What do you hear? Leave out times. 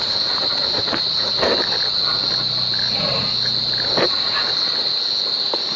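Steady high-pitched drone of insects calling in the grassland, with scattered snaps and rustles.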